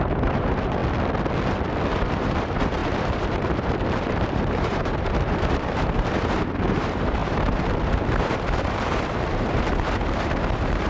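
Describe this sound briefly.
Steady wind rumble buffeting the microphone of a camera on a moving motorcycle at road speed, a continuous low roar.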